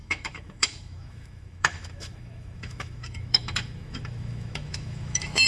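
Steel L-shaped wheel wrench clicking and clinking against the wheel nuts of a car's steel wheel as the nuts are loosened, in a dozen or so separate sharp metallic ticks. About five seconds in comes a louder metallic clatter that rings briefly.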